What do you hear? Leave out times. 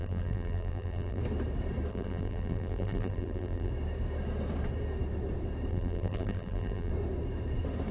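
Rail motorcar (track speeder) running along the track.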